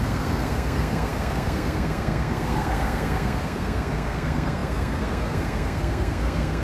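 Steady low rumbling background noise with no distinct events, and a faint brief falling tone about two and a half seconds in.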